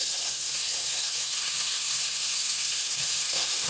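Chopped vegetables sizzling steadily in ghee in a wok as frozen green peas are tipped in, with a few faint taps near the end.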